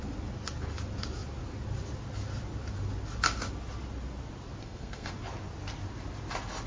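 Small handling sounds of cardboard and sticky tape being pressed down: light rustles and taps, with one sharper click about three and a half seconds in, over a faint low hum.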